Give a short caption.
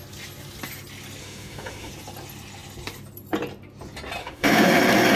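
Light clinks and taps as pieces of chocolate drop into a Thermomix's stainless-steel bowl.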